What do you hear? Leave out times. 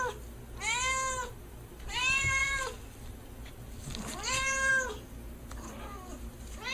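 Calico cat meowing over and over.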